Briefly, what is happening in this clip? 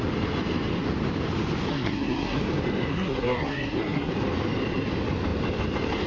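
Long intermodal freight train's cars passing at speed: a steady rumble of steel wheels on rail with clattering from the cars and a faint wavering squeal above it.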